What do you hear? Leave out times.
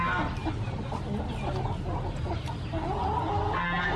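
Chickens clucking, with two short, louder calls.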